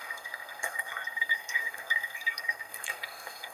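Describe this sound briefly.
Brewed coffee dripping from a pour-over dripper's paper filter into a glass server, in small irregular drips over a faint steady high whine.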